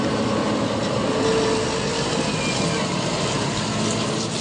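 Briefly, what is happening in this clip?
Case Puma 240 tractor's six-cylinder diesel engine running under load as it pulls a Massey Ferguson baler.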